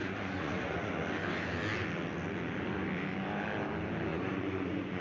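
250-class motocross bike engines running on the track, their pitch rising and falling as the riders work the throttle through the turns.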